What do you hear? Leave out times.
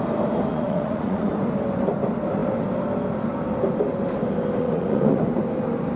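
Electric train braking into a station stop, heard from the cab: the motor whine slides slowly down in pitch as it slows, over a steady rumble of wheels on rail, with a few sharp clacks as the wheels pass joints and points.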